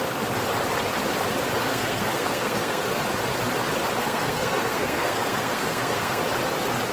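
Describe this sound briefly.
Water of a small rocky stream pouring over a low rock ledge into a pool, a steady rushing and splashing that does not change.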